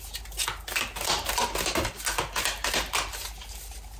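A small deck of heart oracle cards being shuffled by hand: a run of irregular light card clicks and slaps, several a second.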